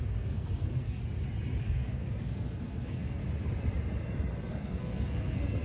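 Double-stack intermodal container train rolling past at close range: a steady low rumble of the well cars' wheels on the rails, with a fainter hiss above it.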